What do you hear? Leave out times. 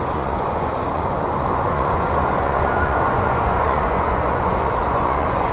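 Jet airliner engine noise at an airport runway: a steady low rumble that slowly grows louder, with no sharp events.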